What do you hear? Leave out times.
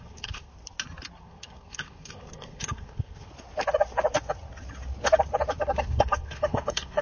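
Metal clicks and clinks of steel hinge, bolts and a tubular socket wrench being handled as the hinge is bolted to the steel base plate of a handheld circular saw, in many short, irregular knocks; a sharper knock comes late on.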